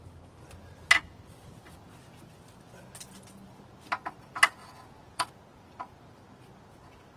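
Scattered sharp clicks and knocks of hand tools on metal while the exhaust manifold nuts are worked: a loud one a little over half a second in, then a quick run of several around three and a half to five seconds in.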